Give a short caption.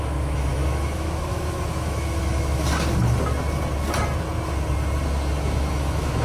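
Doosan hydraulic excavator's diesel engine running steadily as it works. About ten sharp metal clanks are scattered through it as the bucket strikes and drags scrap iron.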